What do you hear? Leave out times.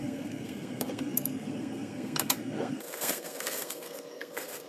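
Food-prep handling noises: sauce packets torn open and squeezed into a bowl, with scattered clicks and knocks on the counter over a steady low hum.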